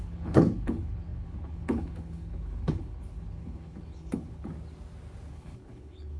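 About five knocks and clunks as a hardboard stand-up paddleboard is handled in a scooter's metal side surf rack, the first and loudest about half a second in. The board moves around in the rack because the 6-inch SUP gap is too wide for its thin front end.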